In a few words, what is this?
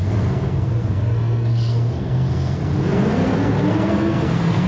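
car engine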